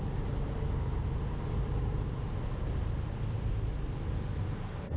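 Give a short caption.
Truck running at low speed, heard from inside the cab: a steady engine hum with road and cab noise.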